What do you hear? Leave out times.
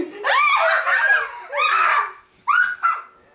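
A woman and children laughing and giggling in several high-pitched bursts.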